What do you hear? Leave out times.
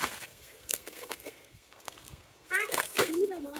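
Footsteps crunching on dry, gravelly dirt: quiet, irregular crunches and scuffs as someone moves about on foot.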